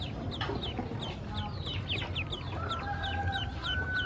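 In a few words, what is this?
duckling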